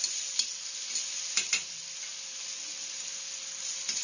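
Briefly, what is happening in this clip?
Chopped capsicum, green chilli, ginger and garlic sizzling in oil in a stainless steel pan as a spatula stirs them, with a few sharp clicks of the spatula against the pan.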